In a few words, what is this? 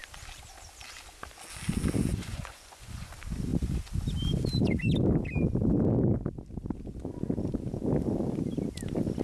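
wind noise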